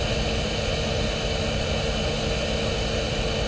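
Steady background hum and hiss, even throughout, with a few faint steady tones.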